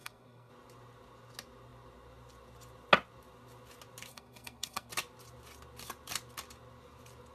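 Tarot cards being handled on a tabletop: scattered light clicks and taps of card on card. One sharp snap comes a little under three seconds in, then quick runs of clicks later on.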